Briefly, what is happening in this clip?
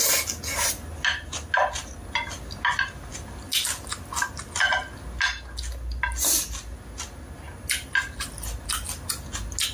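A person slurping and chewing dry instant noodles, with many small clicks of chopsticks and a wooden spoon against a plate.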